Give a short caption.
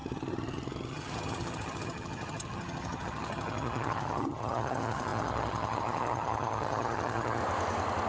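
Kawasaki Ninja 250's parallel-twin engine heard from the rider's helmet: running steadily at low speed.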